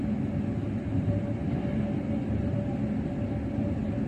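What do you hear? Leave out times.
Running noise inside a Hankyu 5100 series car, a resistance-controlled electric train: a steady rumble of wheels and running gear at speed.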